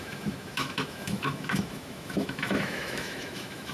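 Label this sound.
screwdriver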